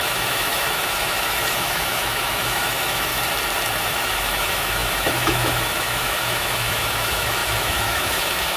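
Burner flame under a porcelain crucible running with a steady hiss, driving the water of hydration off magnesium sulfate. A faint brief sound about five seconds in.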